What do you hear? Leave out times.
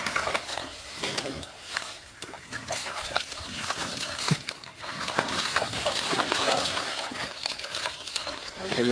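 Pond-farmed fish thrashing and splashing in shallow, muddy water as a seine net is hauled in to the bank, the splashes coming irregularly throughout.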